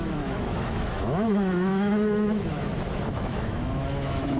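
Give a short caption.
A 125cc two-stroke motocross bike engine racing, its pitch rising and falling again and again as the throttle is opened and closed, with a few sharp revs up.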